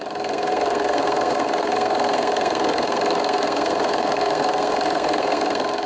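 A steady, even hum with a strong mid-pitched tone, fading in at the start and fading out near the end.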